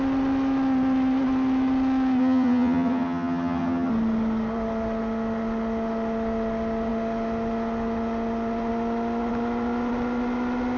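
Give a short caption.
Kawasaki Z1000's inline-four engine running hard at high revs on track, its pitch rising and falling smoothly with the throttle through the corners, with wind rush underneath.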